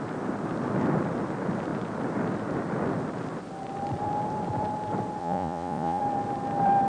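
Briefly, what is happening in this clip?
AN/PPS-5 ground surveillance radar's Doppler audio signal: the characteristic tone of a moving three-quarter-ton truck.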